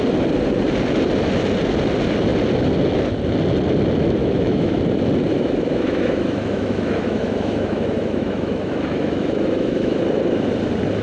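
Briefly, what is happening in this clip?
KTM 690 Enduro R's single-cylinder four-stroke engine running while the bike rides a dirt road, mixed with wind rush on the microphone.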